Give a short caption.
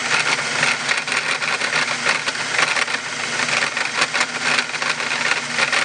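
Bench drill press running, with a small pilot bit boring a centring hole into a piece of bronze: a steady, loud mechanical buzz with fine rattling chatter throughout.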